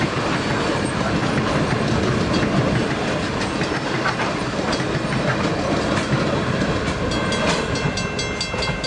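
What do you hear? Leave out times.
Grain hopper wagons of a long wheat train rolling past, wheels clattering steadily on the rails.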